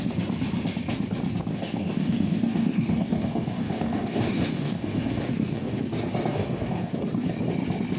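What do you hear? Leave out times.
Passenger train running at speed, heard from inside the coach: a steady rumble of wheels on rails, with a few faint clicks as the wheels pass over rail joints.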